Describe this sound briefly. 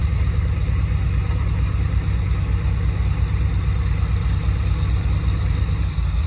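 Square-body Chevy truck engines running steadily under winching load as a stuck truck is pulled out through a snatch block.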